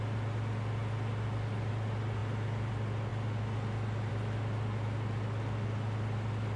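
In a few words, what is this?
combine harvester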